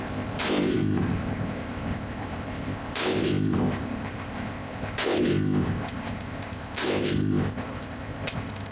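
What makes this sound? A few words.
rifle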